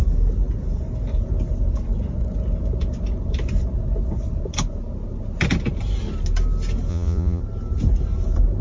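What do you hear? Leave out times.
Steady low rumble of a car driving, heard from inside the cabin, with scattered small clicks and knocks.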